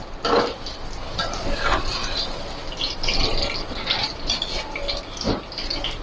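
Metal spatula scraping and knocking against a frying pan while lifting out a fried chapli kabab, with faint crackling of hot oil. The sharp knocks come irregularly, a few times.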